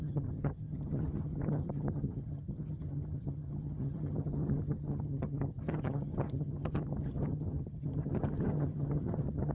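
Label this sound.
wind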